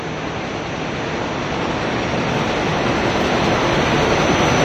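Water spraying and splashing onto a gravity separation table that washes crushed copper wire granules apart from plastic, with sorting machinery running underneath. It is a steady rushing noise that grows gradually louder.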